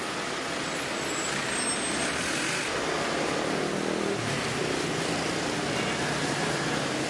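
Steady city street traffic noise: vehicles running past, a constant rumble and hiss that grows a little louder about a second in.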